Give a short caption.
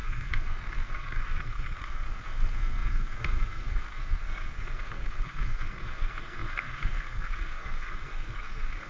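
Mountain bike rolling fast over a gravel track: steady tyre noise with scattered small ticks and clicks from stones, and wind rumbling on the handlebar-mounted microphone.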